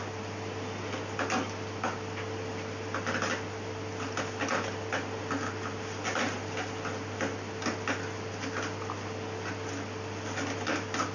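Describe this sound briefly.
Kittens moving and playing on a blanket: scattered soft clicks, scratches and rustles at irregular moments, over a steady low hum.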